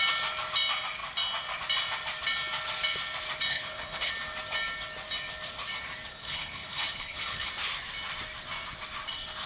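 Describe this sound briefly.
Norfolk & Western 611, a class J 4-8-4 steam locomotive, working along with regular exhaust beats under steady ringing tones.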